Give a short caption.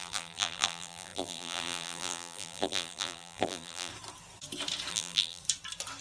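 A wooden spatula and a wire-mesh strainer clinking and scraping against a wok as fried potato-cheese sticks are scooped out of the oil, over a faint sizzle.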